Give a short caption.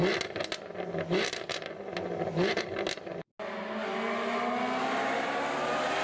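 Race cars on a hill climb at full throttle.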